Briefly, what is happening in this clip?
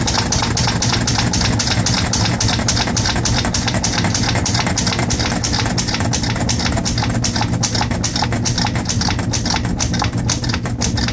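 Soda-can gamma Stirling engine running, its crank and wire linkage clicking rapidly and evenly like typing.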